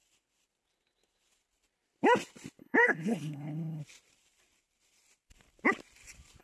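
Beagle barking at a hedgehog: two sharp barks about two seconds in, the second running into a low growl, then another bark about five and a half seconds in and a short growl near the end.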